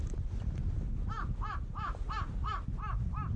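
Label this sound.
bird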